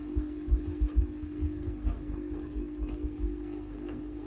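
A steady hum, with a few soft, dull low bumps over the first three and a half seconds, typical of handling the plate and sauce bottle.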